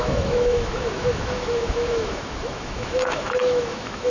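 Two sharp clicks a fraction of a second apart about three seconds in, from a car's exterior rear door handle and lock being worked by hand. Behind them a bird's low hooting calls repeat.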